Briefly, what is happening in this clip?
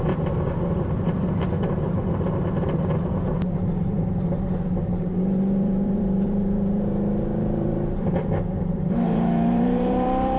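Chevrolet Corvette C5's 5.7-litre V8 with a Corsa exhaust, driving under way.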